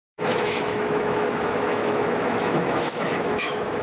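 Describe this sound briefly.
A 2012 Kuhn Knight VT180 vertical feed mixer running on a 1000 rpm PTO drive.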